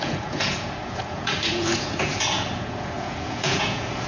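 Scattered light clicks, taps and clinks of a polycarbonate windshield panel and its metal mounting bracket being handled and set in place, with the sharpest knock near the end.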